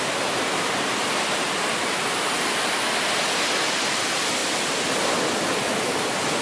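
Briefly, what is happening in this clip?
Ocean surf breaking on the beach, a steady rushing noise that neither swells nor pauses.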